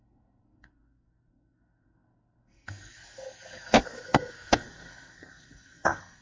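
Kitchen tap turned on about two and a half seconds in, water running into a stainless steel sink, with four sharp metallic knocks from a stainless mixing bowl being handled in the sink.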